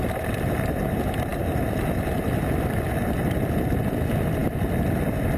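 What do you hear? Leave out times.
Mountain bike riding noise: tyres rolling over dirt and gravel with frame and drivetrain rattle, mixed with wind on the action camera's microphone.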